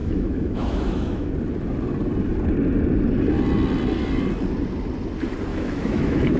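Steady low rush of underwater ocean ambience, with a faint pitched call rising over it about four seconds in.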